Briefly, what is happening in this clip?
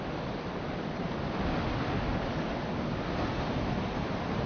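Ocean surf washing onto a sandy beach, a steady rushing with wind buffeting the microphone.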